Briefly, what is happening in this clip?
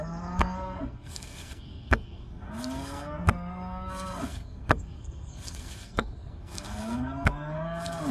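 Cattle mooing, several long moos one after another.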